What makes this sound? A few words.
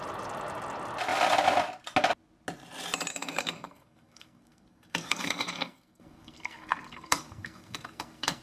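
ice in glass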